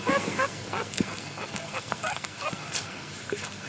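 Newborn miniature dachshund puppy, eyes still closed, whimpering in a run of short, faint, high squeaks. The squeaks come thick in the first second and thin out after.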